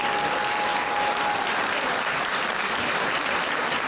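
Spectators applauding, a dense, steady clapping. A single steady held tone sounds over it and stops a little under one and a half seconds in.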